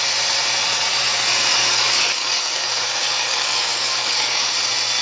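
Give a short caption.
Benchtop table saw running and ripping a small log lengthwise.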